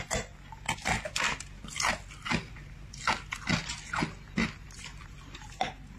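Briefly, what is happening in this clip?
Hard clear ice being bitten and chewed.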